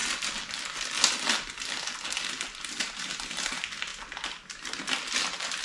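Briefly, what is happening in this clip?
Plastic parts bags crinkling and rustling as they are handled, with many small crackles and ticks.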